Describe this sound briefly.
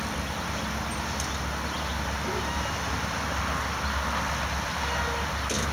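Distant road traffic and a steady low rumble of outdoor background noise.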